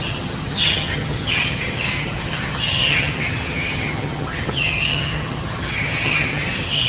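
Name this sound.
bird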